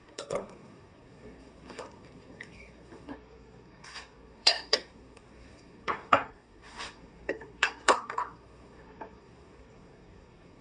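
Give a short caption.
Ceramic bowls and a stainless steel mesh strainer clinking and knocking together as they are handled and set in place, with a ceramic bowl pressed down into the strainer onto yogurt in cheesecloth to squeeze out the whey. About a dozen separate knocks.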